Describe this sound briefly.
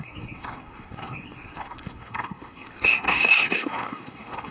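Hoofbeats of a show jumper cantering on sand arena footing.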